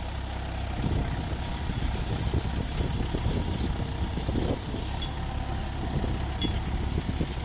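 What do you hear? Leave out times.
Mahindra 475 DI tractor's diesel engine running steadily under load while pulling a tine cultivator through dry soil.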